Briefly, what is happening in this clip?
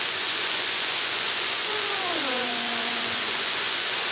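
Waterfall: a steady, even rush of falling water.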